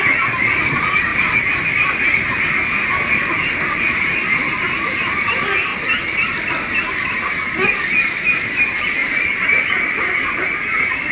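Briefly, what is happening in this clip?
A large flock of Pekin ducks calling without a break, many quacks overlapping into a dense chorus.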